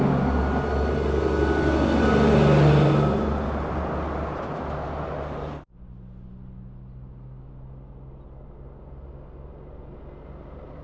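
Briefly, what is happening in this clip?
Kenworth road train's diesel engine pulling away under load.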